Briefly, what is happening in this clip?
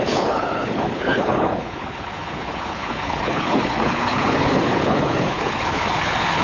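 Cummins ISM 10.8-litre inline-six diesel of a Freightliner FLD120 dump truck running as the truck moves off.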